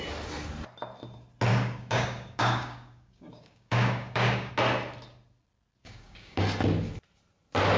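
Restored butcher cleaver-axe chopping into pine blocks on a wooden workbench: sharp chops in quick groups of two or three, about half a second apart, each dying away quickly.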